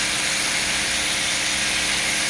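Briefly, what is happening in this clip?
Mutton snapper fillets with peppers and onions sizzling steadily in a frying pan over a high gas flame.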